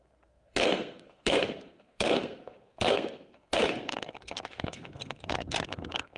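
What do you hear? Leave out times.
Rapid semi-automatic pistol fire through a timed practical-shooting stage: dozens of shots, mostly in quick pairs.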